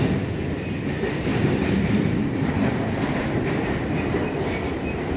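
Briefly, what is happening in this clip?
New York City subway car running through the tunnel, heard from inside the car.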